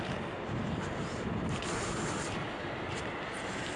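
Low, steady outdoor background noise, with a few faint soft clicks.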